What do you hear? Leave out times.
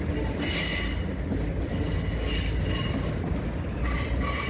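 Athens Line 1 electric train running past below.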